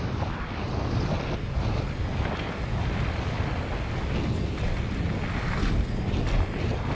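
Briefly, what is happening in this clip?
Wind buffeting the microphone on a downhill mountain bike at speed, with the tyres and frame rattling and knocking continually over a rocky, stone-pitched trail.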